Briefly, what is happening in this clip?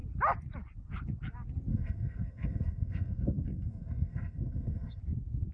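Young Belgian Malinois bitch giving a few short, high-pitched whines while heeling close beside her handler, over a steady low rumble.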